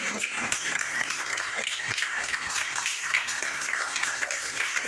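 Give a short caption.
A crowd of people clapping their hands continuously as they walk.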